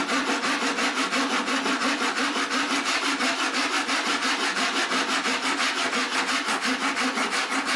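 Hand sawing through a small piece of wood with a gent's saw (small backsaw), quick even push-and-pull strokes at about three a second, cutting a mitre joint line. The sawing stops near the end.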